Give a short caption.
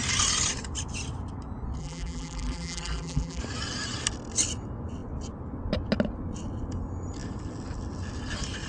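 Micro RC rock crawler's small electric motor and gears whirring in several spurts as it climbs over rock. Its tyres and chassis click and scrape on the stone.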